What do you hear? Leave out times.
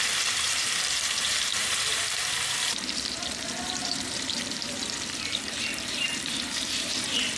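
Hilsa fish steaks frying in hot oil in a pan.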